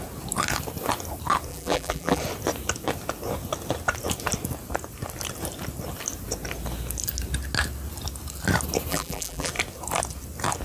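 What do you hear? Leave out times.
Close-up crunching and chewing of chunks of white clay coated in grey clay: irregular crisp bites and crackles, with a few much louder crunches scattered through.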